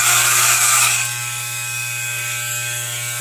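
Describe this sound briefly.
Corded electric hair clippers buzzing steadily while shearing off a thick beard.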